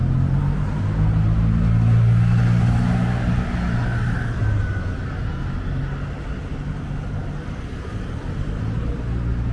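A motor vehicle passing close by on the street. Its engine hum rises to a peak about one and a half seconds in, then fades as it drives away.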